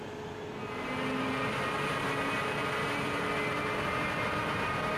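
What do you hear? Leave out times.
Thalys high-speed train moving slowly with a steady hum.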